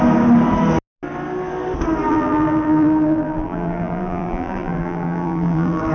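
Race car engines at full throttle as several cars pass along the straight, their engine notes overlapping and shifting in pitch. The sound cuts out for a moment about half a second in.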